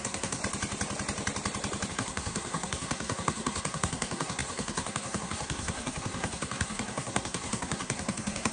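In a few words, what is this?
diesel engine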